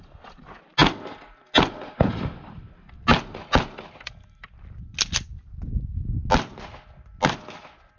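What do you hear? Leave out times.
Pistol shots fired mostly in quick pairs (double-taps), many pairs in a row with short pauses between them, as the shooter moves through a timed course of fire.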